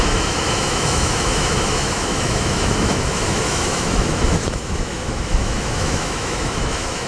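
Large typhoon-driven storm waves breaking against a rocky sea cliff: a dense, continuous wash of surf and spray, with gusting wind rumbling on the microphone.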